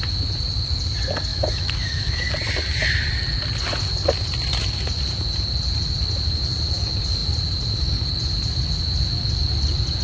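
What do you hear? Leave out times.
Insects droning with one steady, unbroken high-pitched tone, over a low steady rumble.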